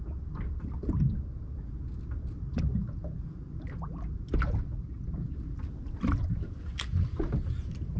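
Water lapping and gurgling against a small boat, a low steady rumble with scattered light clicks and knocks at irregular moments.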